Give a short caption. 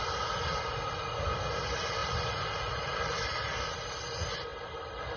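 Baldwin narrow-gauge steam tank locomotive working away from a standstill, with a loud hiss of steam from its open cylinder drain cocks.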